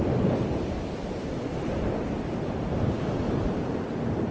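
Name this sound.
surf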